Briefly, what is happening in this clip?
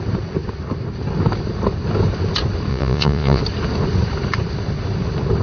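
Strong wind buffeting the tent, a steady rushing noise.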